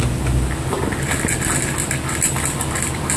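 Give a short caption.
A small dog eating dry kibble from a slow-feeder bowl: faint, scattered clicks and crunches of food and muzzle against the bowl.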